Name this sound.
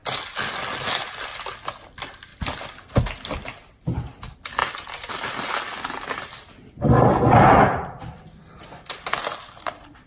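food handling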